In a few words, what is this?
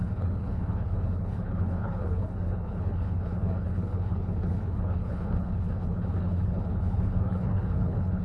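car engine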